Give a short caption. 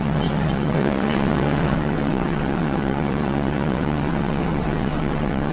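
A steady low mechanical hum of several held tones over a low rumble.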